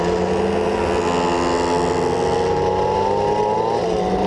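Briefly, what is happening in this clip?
Small two-stroke engine of a gas stand-up scooter (Go-Ped) running while being ridden, its pitch wavering up and down with the throttle.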